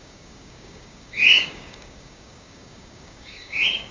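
Grey-headed flying-fox pup giving two short, high squeaks, one about one and a half seconds in and one near the end.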